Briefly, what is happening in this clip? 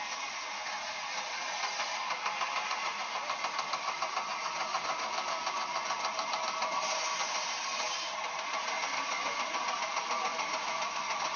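Large sawmill band saw running with a steady machine whine while a log is fed through its blade.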